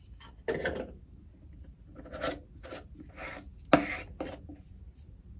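A plastic face-mask jar and its lid being handled and twisted shut: a few short scraping rubs, with one sharp click about three and a half seconds in.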